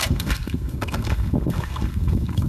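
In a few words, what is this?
water splashing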